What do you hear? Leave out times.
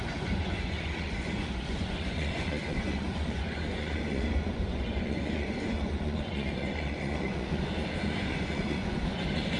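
VL10k electric locomotive approaching and passing with a container train.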